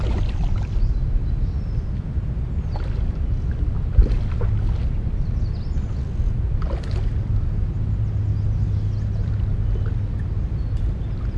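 Steady low rumble of wind buffeting the microphone, with a few faint short clicks and rustles scattered through it.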